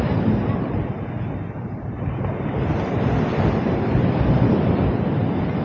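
Seaside wind and surf: a steady rush of noise with wind rumbling on the microphone, swelling a few seconds in and easing again.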